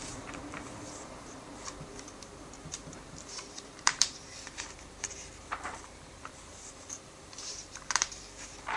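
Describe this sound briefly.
Paper pages of a comic book turned by hand: intermittent swishing and rustling of the pages, with a few sharp clicks.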